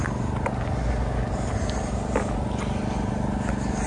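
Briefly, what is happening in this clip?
Steady low engine drone, running evenly without change, with a few faint ticks over it.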